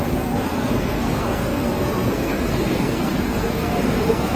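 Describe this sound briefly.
Passenger train pulling out of a station, heard from an open coach door: a steady rumble of the wheels and running gear.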